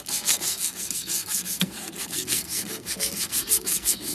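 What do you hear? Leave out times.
Hand sanding of a car's black painted body panel with 240-grit sandpaper on a sanding block: fast, even back-and-forth rasping strokes, scuffing the old paint before respraying.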